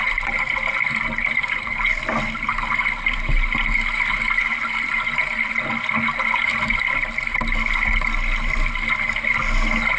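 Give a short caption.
Water rushing along the hull of a Solo sailing dinghy under sail.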